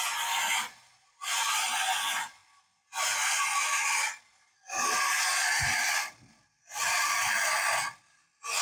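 Clockwork tin toy dog running, its wind-up mechanism giving a rasping, growl-like noise in bursts about a second long, one every second and a half or so.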